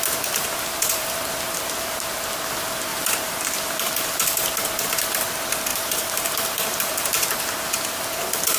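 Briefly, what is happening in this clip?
Typing on a MacBook laptop keyboard.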